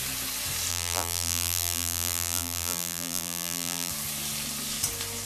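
Chopped tomatoes and onions sizzling in hot mustard oil in a metal kadhai, stirred with a metal spatula that scrapes and clicks against the pan a few times.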